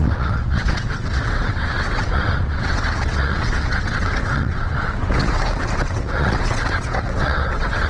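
Mountain bike descending a trail at speed: a steady rush of wind on the microphone and tyres rolling over dirt and rock, with quick rattles and knocks from the bike over bumps.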